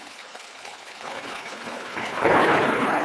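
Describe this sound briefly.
Steady rain pattering in a thunderstorm.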